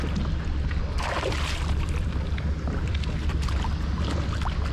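Wind rumbling on the microphone over water lapping against a kayak hull, with a splash of water about a second in and a few small knocks and ticks.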